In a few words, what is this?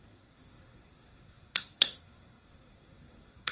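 flashlight switch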